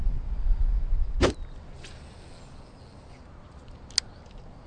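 A cast with a baitcasting rod and reel: a sharp swish, then the hiss of line running off the spinning spool for about a second, and a click a second later as the reel is engaged. Wind rumbles on the microphone at the start.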